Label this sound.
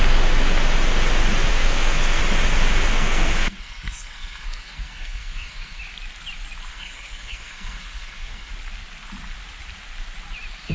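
rain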